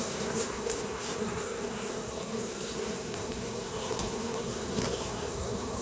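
Steady, faint hum of many bees buzzing together, with a few light clicks, the loudest about four seconds in.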